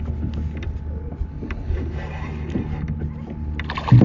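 Spinning reel being cranked, a steady whir, as a hooked fish is reeled in. About four seconds in, a short, loud splash as the fish, a grunt, thrashes at the surface beside the kayak.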